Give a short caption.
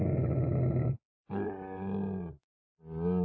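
Camels grunting and groaning in a string of calls, the first two cut off abruptly by silences, the last longer and changing in pitch.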